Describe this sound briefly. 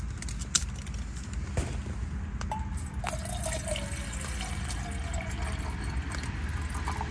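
Water poured into a stainless steel camping mug set on a canister stove.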